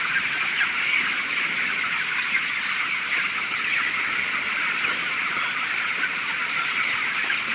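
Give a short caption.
Dense, unbroken cheeping of a large flock of broiler chicks.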